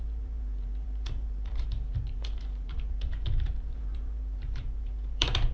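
Computer keyboard being typed in short irregular runs of keystrokes, with a louder cluster of strokes about five and a half seconds in, over a faint steady hum.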